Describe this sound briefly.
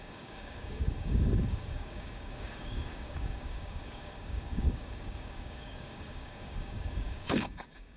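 A single rifle shot from a Howa 1500 in 6.5 Creedmoor fitted with a three-port muzzle brake.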